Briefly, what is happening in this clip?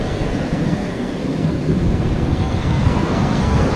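Sea surf washing against shoreline rocks, mixed with wind rumbling on the microphone.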